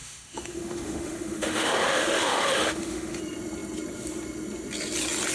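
Electric pottery wheel motor coming up about half a second in and running with a steady hum. Over it, twice, a short wet scraping as a wooden rib works the wet clay at the base of a mug on the spinning wheelhead.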